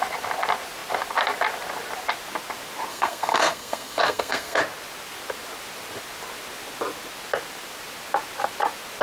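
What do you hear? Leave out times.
Plastic top cover being pressed back onto a Jonsered chainsaw.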